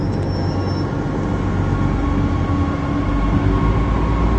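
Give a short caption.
SNCF AGC regional multiple unit standing close by with its engine and equipment running: a steady hum.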